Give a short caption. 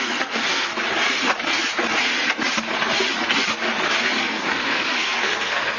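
Water running and splashing steadily as a capuchin monkey scrubs dishes with a brush in a water-filled basin.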